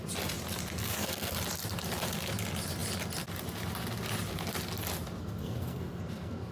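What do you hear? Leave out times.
Gloved hands working potting soil in a plastic planter: irregular rustling and crumbling of soil with a few sharp clicks, over a steady low hum.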